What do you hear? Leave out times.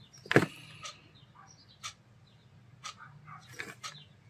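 Hands working wires and push-on terminal connectors on the back of an alternator resting on cardboard: scattered small clicks, knocks and rubbing of metal and plastic.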